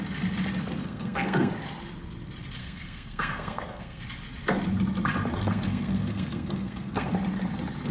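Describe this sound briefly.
Soundtrack of a video installation playing in a gallery room: a steady low mechanical hum.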